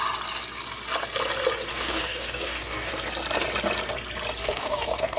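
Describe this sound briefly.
Water poured in a steady stream into the plastic reservoir of a drip coffee maker, splashing as it fills.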